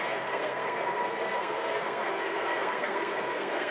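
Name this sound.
tram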